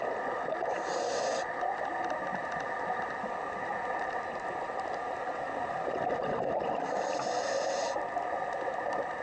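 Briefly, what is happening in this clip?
Underwater sound of a scuba diver breathing through a regulator.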